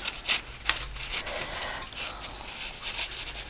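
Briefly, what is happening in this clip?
Paper and card rustling and scraping against each other, with scattered light taps and clicks, as cards are handled and slid into paper pockets.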